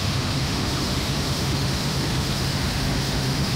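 Norfolk Southern diesel locomotives hauling a freight train passing close by: a loud, steady diesel engine rumble over the rushing noise of the moving train.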